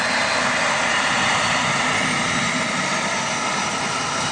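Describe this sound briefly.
The two small jet turbine engines of a large radio-controlled A-10 model running.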